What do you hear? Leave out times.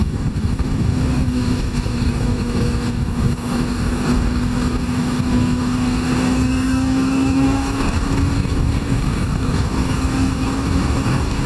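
2002 Suzuki GSX-R 600's inline-four engine running under way with wind rumble on the microphone.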